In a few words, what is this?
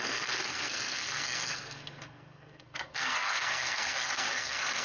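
screwdriver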